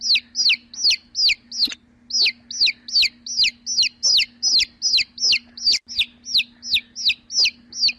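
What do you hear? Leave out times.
A chick peeping nonstop.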